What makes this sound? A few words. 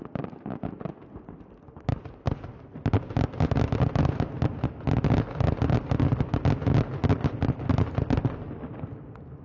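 fireworks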